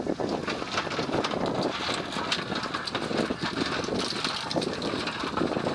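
Working deck of a whelk boat in strong wind: the boat's engine running under wind buffeting the microphone, with a rapid, irregular clatter and knocking as whelk pots are emptied onto the metal sorting tray.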